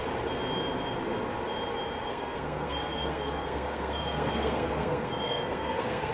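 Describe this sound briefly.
Driverless factory tugger (automated guided vehicle) moving while towing a wheeled parts rack: a steady running noise from the vehicle and rolling casters.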